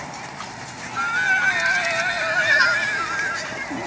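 A horse whinnying: one long, wavering call starting about a second in and lasting some two and a half seconds.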